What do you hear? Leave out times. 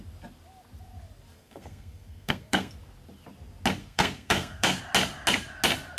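Hammer driving nails into wooden roof boards, in several runs of quick, sharp strikes.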